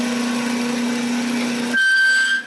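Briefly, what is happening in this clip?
Wood lathe running with a steady hum while a turning chisel cuts a spinning wooden spindle.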